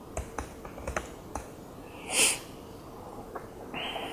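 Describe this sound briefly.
Sparse keystrokes on a laptop keyboard as code is typed: a few separate clicks.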